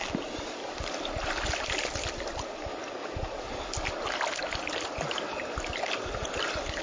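Shallow stream trickling over rocks, with small splashes and clicks as the water is disturbed.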